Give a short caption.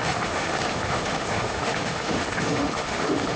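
Chicken stew simmering and sizzling in a frying pan as its sauce reduces.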